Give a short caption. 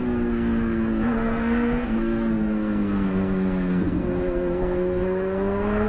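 Kawasaki Z900's inline-four engine, fitted with a loud aftermarket exhaust, under way.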